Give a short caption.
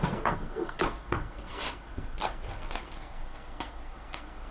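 Small cardboard card boxes knocked and set down on a wooden tabletop, with plastic wrapping crinkling and tearing as a sealed box is worked open.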